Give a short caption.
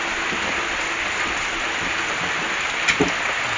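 Steady heavy rain falling on foliage and splashing into standing water, with scattered sharper drip knocks.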